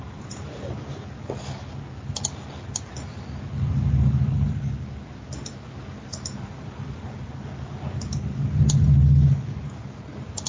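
Scattered light clicks from computer use, a few every second or two, irregular rather than steady typing. Two low muffled swells sit under them, one in the middle and a louder one shortly before the end.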